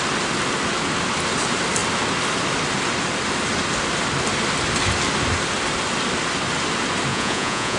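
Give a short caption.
Steady rain falling, with a few faint drop ticks.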